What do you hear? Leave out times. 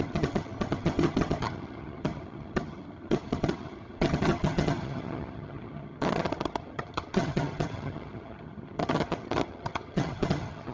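Aerial firework shells bursting in quick clusters of sharp bangs, each with a short echoing decay.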